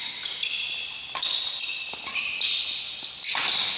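Badminton rally: sharp racket-on-shuttlecock hits about once a second, with court shoes squeaking on the floor in short high chirps between them.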